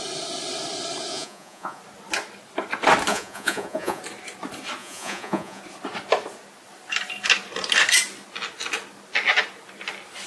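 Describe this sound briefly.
Cordless drill-driver driving screws into a 3D-printed plastic case.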